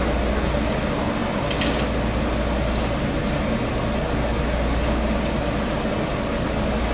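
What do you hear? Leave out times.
Steady background hum and hiss of the room.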